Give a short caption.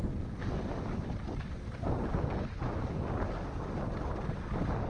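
Wind buffeting the microphone of a skier's camera during a fast downhill run, over the scrape of skis on snow.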